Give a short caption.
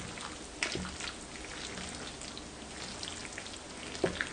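Slotted wooden spatula stirring saucy baked shell-pasta mac and cheese in a ceramic baking dish: irregular wet squelches and sticky clicks.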